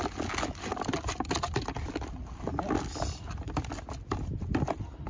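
Bait being mixed by hand in a bucket: krill boilies and pellets wet with krill liquid, stirred with an irregular run of rattling, clicking and squelching.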